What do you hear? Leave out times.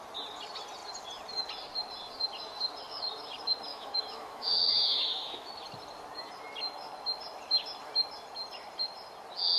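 Outdoor birdsong ambience: many short high chirps.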